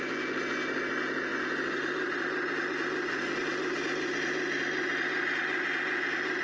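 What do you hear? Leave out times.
Radio-controlled model tank running.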